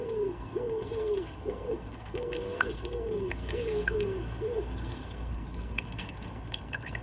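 A pigeon cooing in a repeated phrase of low, falling notes that stops about four and a half seconds in. Engine oil from the motorcycle's sump drain dripping into a plastic drain bowl as faint, irregular ticks, more of them in the last few seconds.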